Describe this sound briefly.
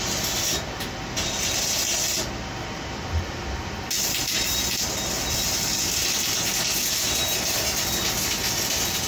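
Arc welding: the arc hisses and crackles in short bursts.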